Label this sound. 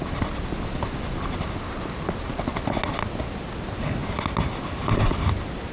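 fishing reel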